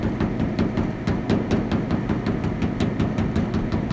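Hammer tapping rapidly and lightly on the riveted aluminum keel seam of a canoe, several sharp taps a second, knocking the seam back into shape.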